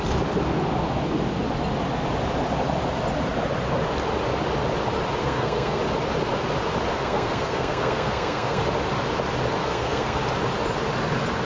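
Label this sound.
stream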